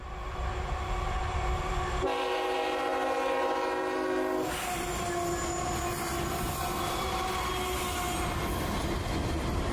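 Freight train passing close by: the locomotive's air horn sounds one long blast about two seconds in, lasting about two and a half seconds, over the steady rumble and rattle of the locomotive and freight cars rolling past.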